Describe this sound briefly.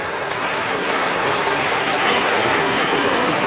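Ocean surf breaking and washing up a sandy beach.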